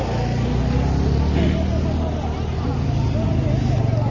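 Steady low rumble of motor traffic on a hill road, with people's voices faintly in the background.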